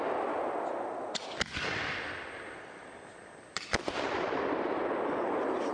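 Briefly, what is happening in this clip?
50 mm aerial firework shells fired one after another.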